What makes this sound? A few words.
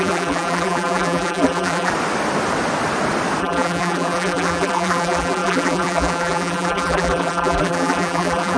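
river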